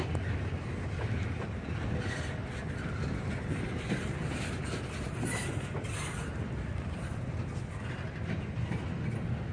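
Double-stack intermodal freight train of container-laden well cars rolling past: a steady low rumble of steel wheels on rail, with wheels clicking over the rail joints.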